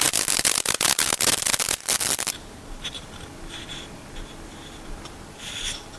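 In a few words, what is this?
hand file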